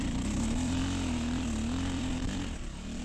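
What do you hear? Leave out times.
Dirt bike engine revving up and down repeatedly under load as the bike climbs steep dirt slopes.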